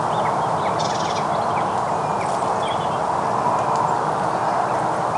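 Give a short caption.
Birds calling now and then, short calls and chirps scattered through, over a steady rushing background noise.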